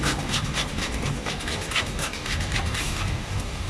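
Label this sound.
spray bottle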